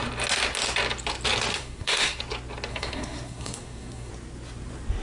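Plastic Lego bricks clicking and clattering as they are handled and pressed together, a run of sharp clicks over the first three seconds or so, loudest about two seconds in, over a low steady hum.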